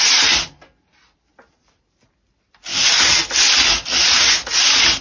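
Domestic knitting machine carriage pushed back and forth across the needle bed, each pass a rasping slide of about half a second. One pass at the start, a pause of about two seconds, then steady passes again, roughly two a second, as rows are knitted on a narrow group of needles with the rest held in hold position.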